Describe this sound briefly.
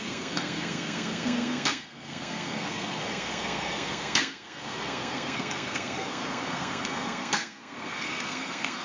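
Metal being worked on a motorcycle muffler pipe.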